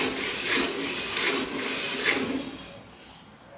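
Hand-milking a water buffalo: milk squirting in quick, even strokes into a steel bucket, about two to three squirts a second, stopping about two and a half seconds in.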